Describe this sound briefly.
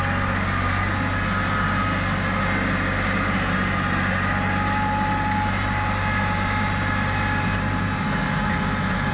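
Tractor engine running steadily as it pulls a three-point mounted moldboard plow through the soil.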